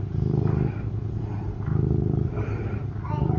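Domestic cat purring faintly while being stroked, in three even swells, one per breath: the sound of a contented cat.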